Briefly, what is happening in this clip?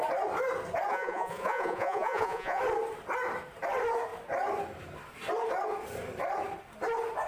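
Chocolate Labrador retriever barking in rapid, almost unbroken runs of short barks and yelps, with only brief pauses.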